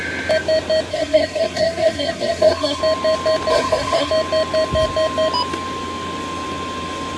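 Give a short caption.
NOAA weather radio receiving the Required Weekly Test: two bursts of warbling SAME data tones.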